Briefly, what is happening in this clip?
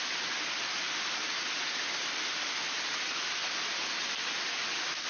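Forest stream running over rocks.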